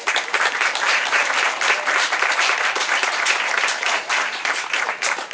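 A crowd applauding, with many hands clapping in a dense, steady patter.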